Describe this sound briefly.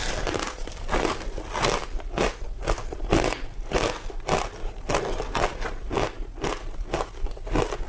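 Close-miked crunching and chewing of ice coated in dry matcha powder: a dense, continuous run of crisp crunches.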